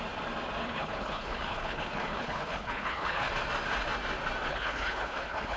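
Freight train cars rolling past: a steady rumble of steel wheels on rail with clickety-clack, swelling in the middle and easing near the end.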